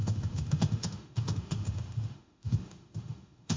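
Typing on a computer keyboard: three quick runs of keystrokes with short pauses between them.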